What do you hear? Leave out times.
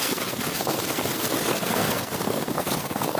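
Skis hissing and scraping over groomed snow on a downhill run, mixed with wind rushing over the camera's microphone.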